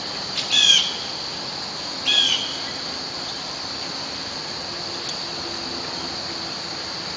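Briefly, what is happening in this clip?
Steady high-pitched insect buzz, like crickets.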